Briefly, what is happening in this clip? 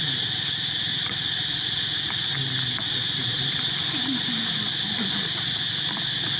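Steady high-pitched drone of insects (cicadas or crickets) in the background, with a few scattered sharp clicks.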